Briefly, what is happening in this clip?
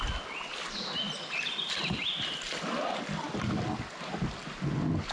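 Water splashing and knocks of a paddle and gear around an inflatable packraft on a small shallow river, with scattered sudden knocks.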